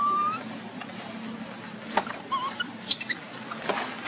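A short, high whistle-like call rising in pitch at the very start, then a brief wavering chirp about halfway through, with a few sharp clicks in between and near the end.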